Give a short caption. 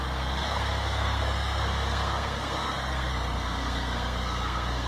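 An engine idling with a steady low rumble that swells slightly now and then.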